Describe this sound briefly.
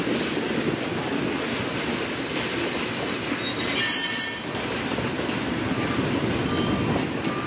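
Freight train cars rolling steadily past, wheels clacking over rail joints.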